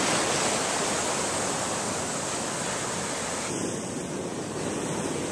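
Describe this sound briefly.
Atlantic surf washing in over the shallows at the water's edge.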